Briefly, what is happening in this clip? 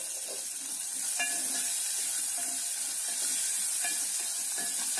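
Sliced onions and green chillies frying in hot oil with mustard seeds and cumin, a steady sizzle, stirred with a wooden spatula that scrapes and knocks against the metal pot.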